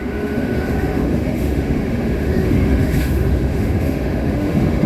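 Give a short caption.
Freight cars of a passing train rolling by close up, covered hoppers and a tank car: a steady rumble of steel wheels on the rails with clickety-clack over the rail joints.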